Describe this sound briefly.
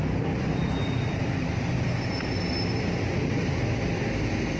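Steady low rumble of outdoor background noise.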